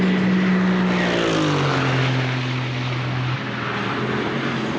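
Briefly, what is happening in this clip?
Aston Martin Vantage GT3's Mercedes-AMG twin-turbo 4.0-litre V8 running at speed on track.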